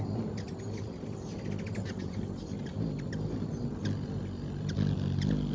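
Ruby-throated hummingbirds chipping and chittering as they squabble around a feeder: many short, sharp high-pitched chips in quick runs, over a low steady hum.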